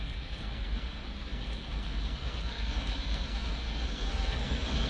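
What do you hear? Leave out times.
LNER A4 Pacific steam locomotive with its train of coaches approaching and passing close by.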